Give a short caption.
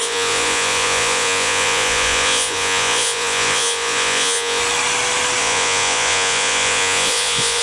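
Handheld electric angle grinder running with a steady whine, its pitch dipping briefly again and again as the spinning disc is pressed into water buffalo horn, over a rough grinding rasp. The dips come in clusters.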